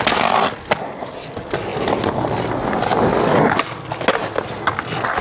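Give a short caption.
Skateboard wheels rolling over stone paving, with several sharp wooden clacks of the board popping and landing along a stone ledge.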